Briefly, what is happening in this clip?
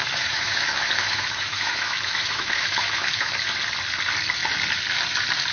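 Masala-coated chicken pieces frying in hot oil in a pan: a steady sizzle, with a few faint clicks.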